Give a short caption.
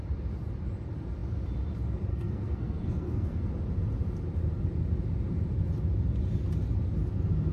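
Steady low rumble of a car driving, heard from inside its cabin: engine and road noise, with a few faint ticks.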